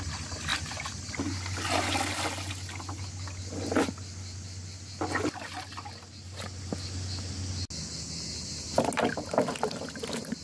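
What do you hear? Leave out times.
Hands swishing and lifting leafy greens in a plastic basin of water, with splashing, dripping and trickling. Wet vegetables are handled in the water and lifted out.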